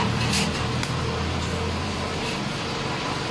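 A few faint clicks of small metal reel parts being handled, over a steady low hum.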